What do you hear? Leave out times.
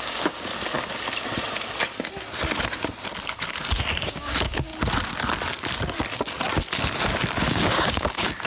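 Ground beef sizzling and crackling in a frying pan.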